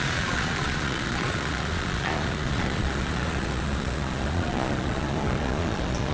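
New York City subway train running on the rails: a loud, steady rumble and rush, with a high hiss that is strongest at the start.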